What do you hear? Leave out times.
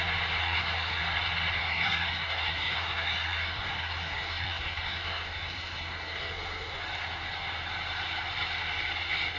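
Tractor engine running steadily under load while its mowers cut grass, a constant low drone with a hiss of cutting above it. It grows fainter as the tractor moves away.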